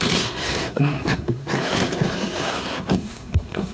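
Soft handling noise of rustling and scraping, with a sharp knock about three and a half seconds in.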